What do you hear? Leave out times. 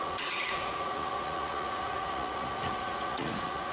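1973 Warner & Swasey No. 5 ram-type turret lathe running with a steady hum and whine, while its levers and handwheels are worked.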